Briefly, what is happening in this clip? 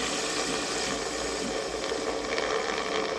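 Two fidget spinners spinning, their bearings giving a steady whirring hiss.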